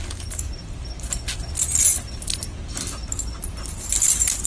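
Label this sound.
metal jingling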